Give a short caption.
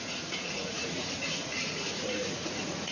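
Rice frying in a hot wok with a steady sizzle, as a metal spatula stirs and scrapes it, clacking against the wok over and over. Now and then there are short ringing metal tones.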